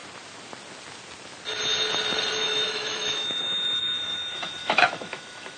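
Desk telephone bell ringing, one steady ring of about three seconds starting nearly two seconds in, then a sharp clatter as the handset is lifted off its cradle.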